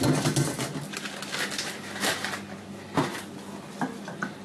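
Kitchen clatter of a pot and dishes being handled at a sink: a burst of knocks and clinks at the start, then single sharp knocks about once a second.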